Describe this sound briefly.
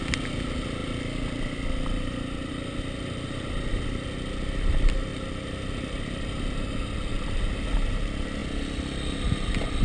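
Dirt bike engine running steadily while the bike is ridden down a rough, wet track, with the bike clattering and rattling over the bumps.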